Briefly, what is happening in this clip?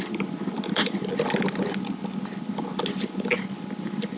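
Leather holster being formed around a 1911 pistol: the leather is pressed and rubbed with a bone folder, giving irregular rubbing and creaking with scattered sharp clicks and taps, over a faint steady hum.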